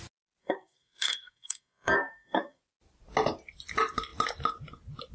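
Glass beer bottles clinking as they are handled: a few separate clinks, one ringing briefly, then a quicker run of small clinks and knocks in the second half.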